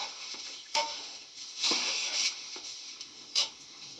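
Metal spoon stirring raw rice and green peas in a metal cooking pot, scraping through the grains, with two sharp clinks of the spoon against the pot, about a second in and again near the end.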